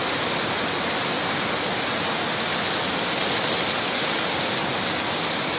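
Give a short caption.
Chicken pieces sizzling in a wok over a wood fire, a steady rain-like hiss, with a few faint crinkles and clicks of seasoning being handled.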